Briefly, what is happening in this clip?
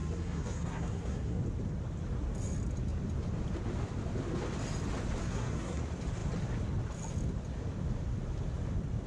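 Wind buffeting the microphone with waves washing against the jetty rocks: a steady, loud, low rumble of noise.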